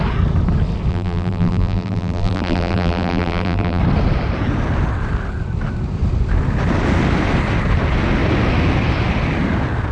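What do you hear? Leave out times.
Wind buffeting the microphone.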